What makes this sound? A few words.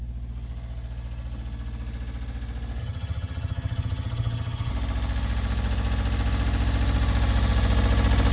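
air compressor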